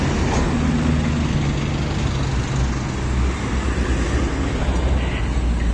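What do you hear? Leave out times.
Steady city road traffic: car engines and tyres on the street alongside, with vehicles swelling louder as they pass by.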